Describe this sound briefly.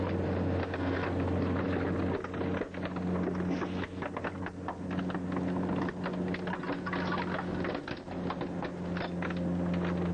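Leach rear-loader garbage truck's packer cycling: a steady mechanical drone from the engine and hydraulics, with a dense run of crunching and cracking snaps as the packer blade crushes a bicycle and plastic Big Wheel toys in the hopper.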